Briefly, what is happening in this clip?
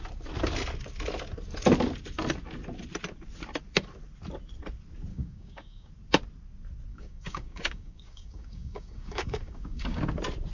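Light metallic clicks and rattles of fishing tackle being handled in a boat.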